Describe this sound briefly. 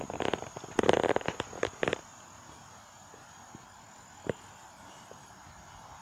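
A neighbour's dog barking in irregular bursts.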